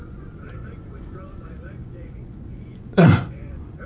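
A person clears their throat once, sharply and briefly, about three seconds in, over faint background sound.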